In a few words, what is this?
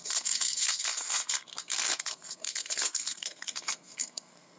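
card pack wrapper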